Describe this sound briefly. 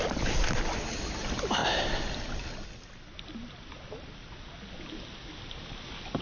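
A 2.7 m picker rod casting a feeder loaded to about 50 grams.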